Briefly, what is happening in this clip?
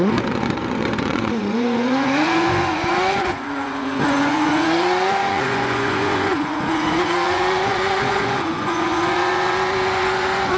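Turbocharged Suzuki Hayabusa 1300 drag bike's inline-four engine idling.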